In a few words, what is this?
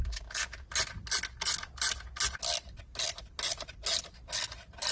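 screwdriver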